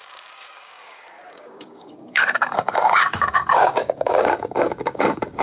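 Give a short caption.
3D-printed plastic parts of a threaded burger box being handled: a scraping, rasping rub as the threaded sections turn against each other.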